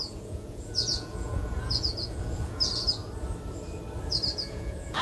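A small bird chirping in short bursts of two or three quick notes, about once a second, over a faint steady low rumble.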